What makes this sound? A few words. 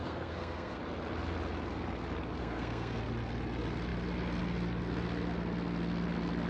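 propeller aircraft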